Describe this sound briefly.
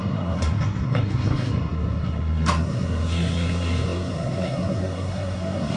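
Holden VL Turbo Commodore's RB30ET straight-six being cranked on the starter with the ignition coil disconnected, turning over without firing to build oil pressure. A long spell of low, rhythmic cranking, a brief pause.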